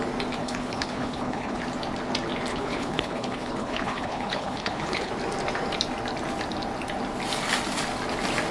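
English bulldog puppies lapping and licking soft food from a shared dish: faint, scattered wet clicks and smacks.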